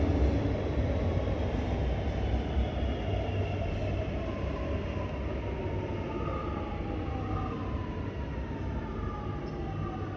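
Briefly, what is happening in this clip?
Six-car metro train running into an underground station: a heavy rumble of wheels on rail.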